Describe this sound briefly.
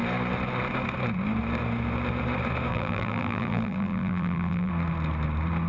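Quad (ATV) engine running hard while riding through soft dune sand, heard from a camera mounted on the machine. The revs drop and pick up several times.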